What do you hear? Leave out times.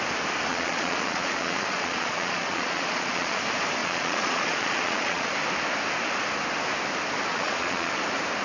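Sea surf breaking over a rocky reef and washing up the shore: a steady, continuous rush of water without a clear rise and fall of separate waves.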